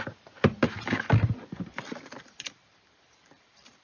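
Hands handling plastic water filter cartridges and their hose fittings: a string of clicks and knocks over the first few seconds, with a sharp click near the end of them.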